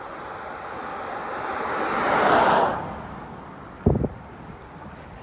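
A car passing close by on the road: its tyre and road noise builds for about three seconds, then falls away quickly as it goes past. A brief low thump follows about a second later.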